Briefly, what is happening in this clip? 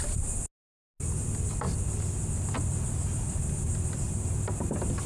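Steady high-pitched insect chorus from the mangroves, with scattered light knocks and splashes of a kayak paddle against the hull and water.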